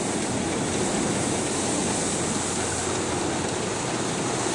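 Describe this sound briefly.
SIG Blomax 16 PET stretch blow moulding machine running: a loud, steady wash of machine noise with a high hiss, without a clear beat.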